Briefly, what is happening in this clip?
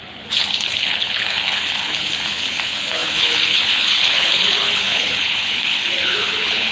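Hot oil sizzling steadily in a kadai as a batch of stuffed sweet pastries (madhura ada) deep-fries.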